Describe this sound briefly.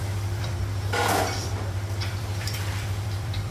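Spoons and serving utensils clinking and scraping against metal pots and bowls during a meal.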